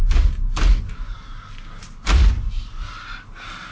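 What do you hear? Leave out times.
Irregular knocks and clunks, a dozen or so at uneven intervals, as a car's gearbox is worked loose and lowered by hand on a strap and jack.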